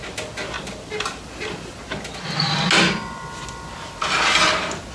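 Steel fence and straight edge being handled on a stopped table saw: small clicks and rubs, a sharp metallic clank with a short ring about three seconds in, then a scraping slide of a little under a second.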